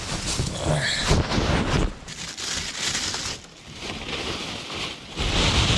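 Loud rustling and handling noise close to the microphone, coming in uneven surges with a lull about four seconds in.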